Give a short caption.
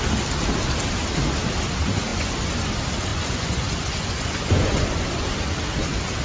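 Steady rain falling.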